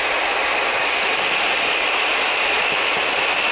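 Steady hiss of cabin noise in a Grumman single-engine light plane in cruise flight: engine, propeller and airflow blended into one even rush, holding level throughout.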